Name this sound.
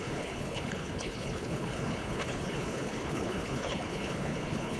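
click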